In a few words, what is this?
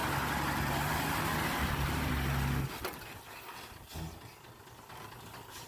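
reversing alarm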